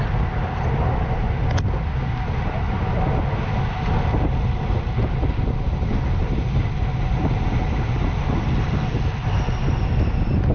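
Steady rush of wind over a bicycle-mounted camera's microphone while riding, mixed with tyre and car traffic noise on the road, and a single sharp click about one and a half seconds in.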